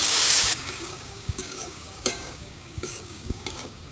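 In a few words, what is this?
frying food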